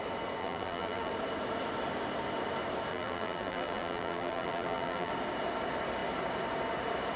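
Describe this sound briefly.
A Class 66 diesel locomotive's engine runs steadily as the train draws slowly nearer, growing gradually louder.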